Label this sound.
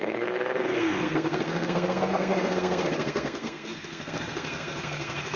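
car engine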